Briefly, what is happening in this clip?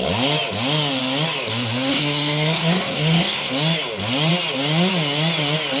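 Large two-stroke chainsaw idling steadily.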